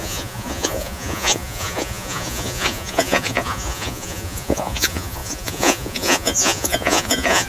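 Close-miked chewing of food, with short sharp mouth clicks and smacks scattered through and coming thicker in the second half.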